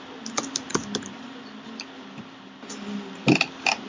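Typing on a computer keyboard: a quick run of keystrokes in the first second or so, a pause, then a few more key clicks near the end.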